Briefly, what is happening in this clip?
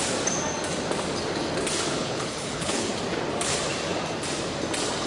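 Busy fencing hall: a steady murmur of voices with frequent sharp metallic clicks and thuds from bouts and footwork on the neighbouring pistes.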